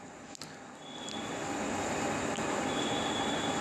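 Steady rushing background noise that swells over about the first second and then holds, with a few faint clicks.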